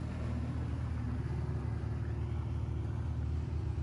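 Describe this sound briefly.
Off-road vehicle engine running with a steady low drone, at the wheel of a truck driving through deep mud.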